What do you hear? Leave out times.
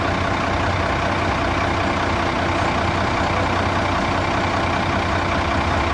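School bus engine idling steadily while the bus stands stopped.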